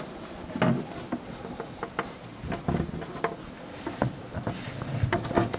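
Scattered small clicks and knocks over a steady background hiss. The clicks come thicker in the middle and later part.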